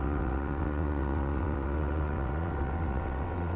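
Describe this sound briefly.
Yamaha R15 V3's single-cylinder engine running under way.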